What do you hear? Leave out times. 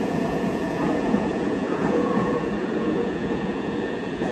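Meitetsu limited-express electric train pulling into an underground platform and braking: a loud rumble of wheels on rail, with the motor whine falling in pitch as the train slows. The sound fades gradually.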